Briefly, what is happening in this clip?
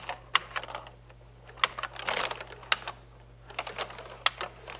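Typing on a computer keyboard.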